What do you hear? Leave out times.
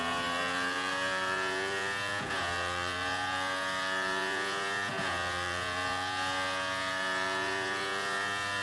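Yamaha R3's 321 cc parallel-twin engine and exhaust running hard on a dyno, its pitch climbing slowly and steadily as the rear wheel spins up toward top speed.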